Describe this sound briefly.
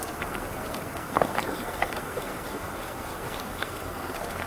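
Calm sea lapping gently at a coarse sand shore: a soft steady wash with small, irregular splashes of little ripples breaking at the water's edge.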